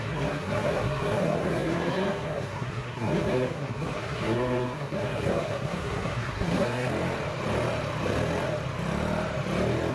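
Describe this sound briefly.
Small two-stroke moped engine revving hard, its pitch rising and falling over and over as the throttle is worked.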